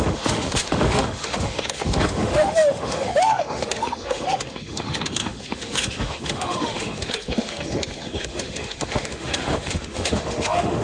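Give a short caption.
Footsteps of a group walking on hard dirt ground, recorded close on a handheld phone, with indistinct talking among them.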